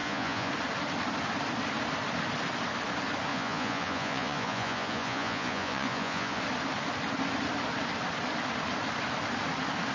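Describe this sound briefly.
Water spilling over the stepped weirs of a concrete fish ladder: a steady, even rush of cascading water.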